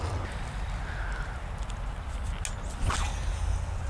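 Steady low wind rumble on a chest-mounted camera's microphone, with one sharp click a little past halfway and a short scuffing rustle about half a second later, from handling noise as a fishing rod is picked up.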